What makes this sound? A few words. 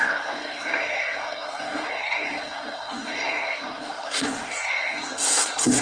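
airbrush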